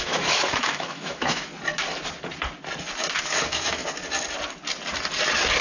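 Rustling and crinkling of a padded fabric foil bag, handled as a hydrofoil is slid into it, with a louder swish just before the end.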